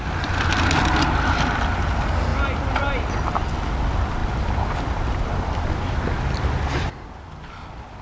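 Wind buffeting the camera microphone as a low, steady rumble that cuts off suddenly about six and a half seconds in.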